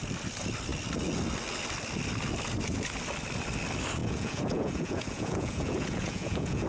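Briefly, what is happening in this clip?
A mountain bike rolling fast down a dirt singletrack: a continuous rumble and rattle from the tyres and bike, with wind buffeting the action camera's microphone.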